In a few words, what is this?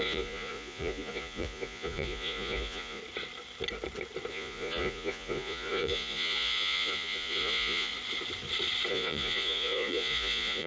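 boat engine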